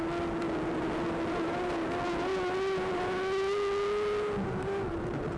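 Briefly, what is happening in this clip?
Speedway race car engine running hard at high revs through laps of the oval. The engine note dips sharply and climbs back several times as the throttle is lifted and reapplied.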